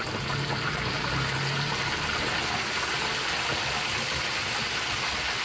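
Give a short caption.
Duck pieces deep-frying in a wok of hot oil.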